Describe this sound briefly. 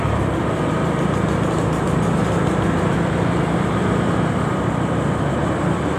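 Ride-along sound from a motorcycle creeping through dense stop-and-go traffic: the steady hum of its engine mixed with the noise of surrounding cars and motorbikes.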